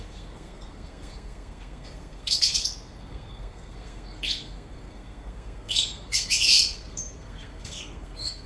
villa roccabella
dans le jardin pres dune volliére